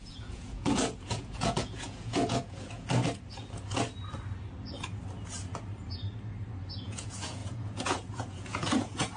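A cardboard box being handled and turned over by hand: about five sharp knocks and taps on the cardboard in the first four seconds, then softer scrapes and ticks near the end.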